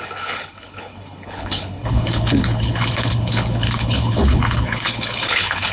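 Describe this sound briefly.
Hands unpacking a boxed keyboard: rustling and crinkling of packaging and a plastic sheet, with small clicks and light knocks as the cardboard box and lid are handled, in two busy stretches with a quieter spell between. A steady low hum runs underneath.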